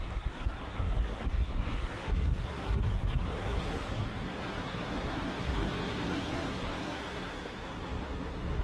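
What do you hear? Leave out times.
Surf breaking on the beach below the cliffs, a steady rushing wash of the sea.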